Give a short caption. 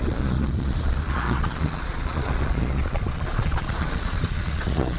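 Wind buffeting an action camera's microphone and mountain bike tyres rolling fast over a dirt trail, with rattles and knocks from the bike over bumps. It starts quieter with a brief low hum.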